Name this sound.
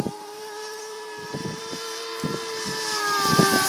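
RC boat engine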